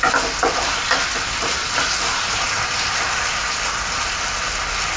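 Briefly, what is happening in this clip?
Potato sticks sizzling in hot mustard oil in a nonstick kadai, with a steady hiss throughout.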